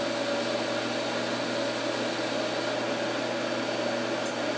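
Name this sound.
TIG welder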